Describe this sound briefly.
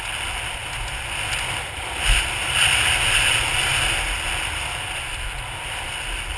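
Wind rushing over a helmet camera's microphone while a bike's tyres roll over a bumpy dirt trail, with about six sharp knocks spread through as the bike hits bumps.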